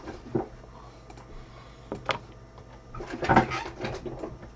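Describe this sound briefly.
Computer keyboard and mouse in use: scattered sharp clicks and short clattery runs of keystrokes, over a low steady hum.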